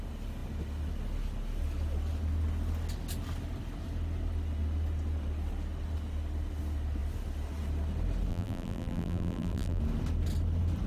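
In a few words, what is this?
vehicle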